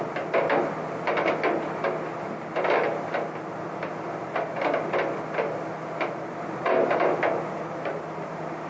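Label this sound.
rain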